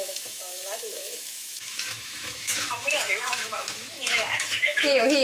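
Sliced food sizzling in a frying pan while being stirred and turned with chopsticks, with small clicks of the chopsticks. A wavering, pitched sound rises over it, loudest near the end.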